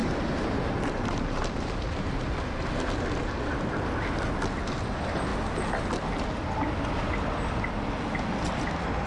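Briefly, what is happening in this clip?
Wind buffeting the microphone of a camera on a moving bicycle: a steady low noise with street and tyre sound under it and scattered small ticks.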